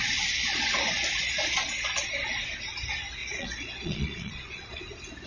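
Rain falling: a soft hiss that dies away over the first two or three seconds, with a few scattered drips.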